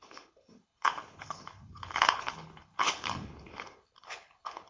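Masonry drill bit being pushed and twisted into a new rotary hammer drill's chuck. It makes faint, irregular scraping and clicking as the shank grates in the chuck, a tight fit because the chuck is new.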